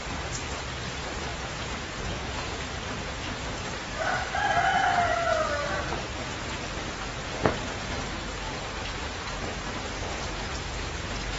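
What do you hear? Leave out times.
A steady hiss of rain through the whole stretch.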